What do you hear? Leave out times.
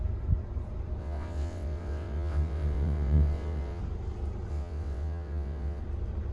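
Steady low rumble of an idling car engine.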